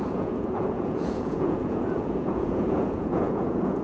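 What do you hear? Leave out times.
Tobu limited express Ryomo train heard from inside the carriage, running over a steel truss bridge.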